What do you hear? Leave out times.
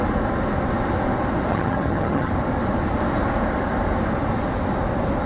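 Rough storm surf breaking and washing in continuously on the beach, a steady loud rush of waves with a constant low rumble of wind on the microphone.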